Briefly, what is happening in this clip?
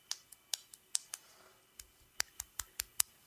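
Hands pressed and rubbed together close to the microphones: a string of sharp little clicks and pops, some in quick runs, with a few soft rubbing swishes between them.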